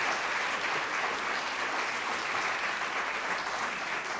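Studio audience applauding steadily, tailing off slightly near the end.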